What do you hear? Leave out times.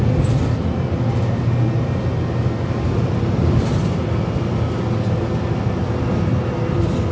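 Cabin noise of a VMZ-5298.01 trolleybus under way: steady running and tyre noise with a faint electric traction-motor whine, and a few sharp clicks and rattles from the body and fittings.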